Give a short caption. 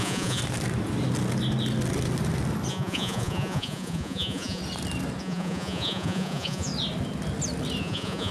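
Caged Java sparrows fluttering their wings and calling with short, sharp chirps.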